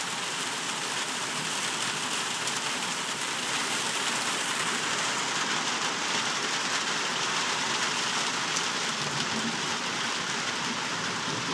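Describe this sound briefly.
Heavy rain pouring steadily onto trees and wet pavement: an even, dense hiss of downpour.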